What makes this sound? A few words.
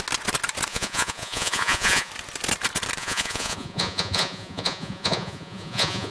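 bar clamp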